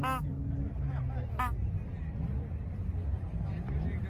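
Brass bulb horn squeezed twice: two short, bright honks about a second and a half apart, over crowd chatter and a low steady rumble.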